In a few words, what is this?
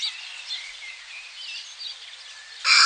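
rooster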